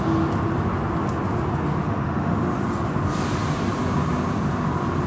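Automatic car wash heard from inside the car: a steady rumble of the wash machinery with water spray hitting the car. The hiss of the spray grows louder a little past halfway.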